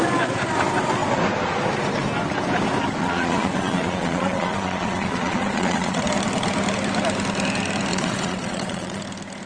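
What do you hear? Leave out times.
Engines of dune buggies and go-karts running as they drive slowly past, mixed with people talking nearby.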